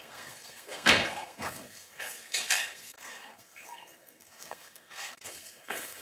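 Small dog chewing and tugging at a clump of long hair right at the microphone: irregular rustling and clicking noises, the sharpest about a second in.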